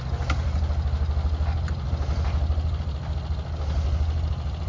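Tractor engine running steadily at low speed, with two light clicks about half a second and one and a half seconds in.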